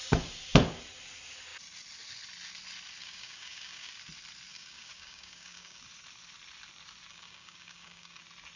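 Compressed air hissing into a scooter tire through the open valve stem, its valve core removed to let air in fast. About half a second in, two loud pops as the tire's beads snap onto the rim; the steady hiss of the air then runs on.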